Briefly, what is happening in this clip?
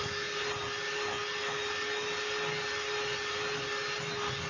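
Electric hand mixer running at a steady speed, its beaters creaming Greek yogurt and cream cheese.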